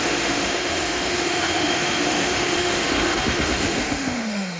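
Electric hand mixer whipping cream in a bowl, its motor running steadily. About four seconds in it is switched off, and its whine falls in pitch as the motor winds down.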